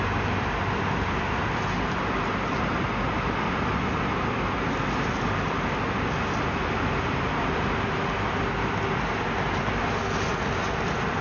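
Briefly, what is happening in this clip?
Steady rushing cabin noise of an Airbus A320 in flight, engines and airflow droning evenly.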